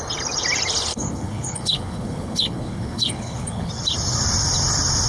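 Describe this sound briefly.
Outdoor birds chirping and trilling in short, high calls.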